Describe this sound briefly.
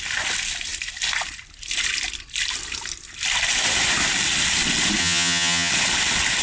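Water splashing and sloshing in a rain barrel as a diver in scuba gear climbs in and goes under.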